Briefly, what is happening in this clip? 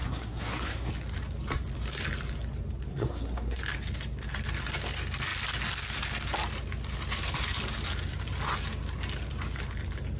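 Clear plastic film on a diamond painting canvas crinkling and crackling under hands that smooth and press the canvas flat, with scattered small clicks.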